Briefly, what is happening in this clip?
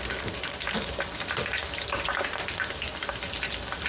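Battered dandelion flowers frying in hot oil in a pan: a steady sizzle with constant fast crackling and popping.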